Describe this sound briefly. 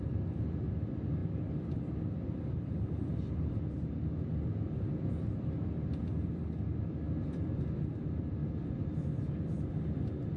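Steady low cabin drone of an Airbus A319-100 in flight: jet engine and airflow noise, even and unbroken, with a few faint steady tones over it.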